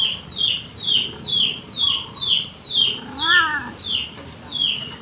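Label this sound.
bird, cat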